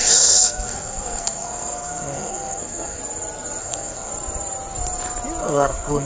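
Insects trilling on one steady high pitch, with a short loud hiss right at the start.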